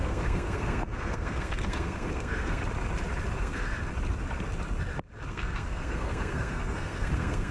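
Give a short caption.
Steady wind rushing over the microphone, with a running vehicle engine underneath during a ride.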